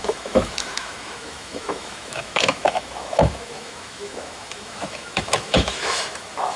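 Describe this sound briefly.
Plastic clicks and knocks from car interior trim being handled: the glovebox lid dropping open with a few hard knocks.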